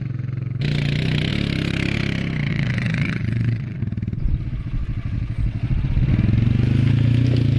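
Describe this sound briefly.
Honda quad bike's single-cylinder four-stroke engine working up and down a steep grass hill in four-wheel drive, its pitch rising and falling as the throttle is opened and eased.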